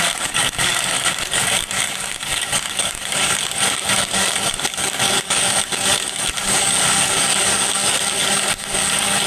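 Electric blender motor running at full speed, crushing ice cubes and whole plums in a glass jug. There is dense rattling for the first half, then the sound turns to a smoother, steadier whir about six and a half seconds in as the mix becomes a pulp.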